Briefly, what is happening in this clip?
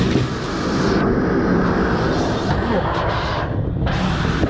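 Shop vacuum running steadily with a loud rushing hiss as its hose sucks dry leaves and debris out of a truck's cowl.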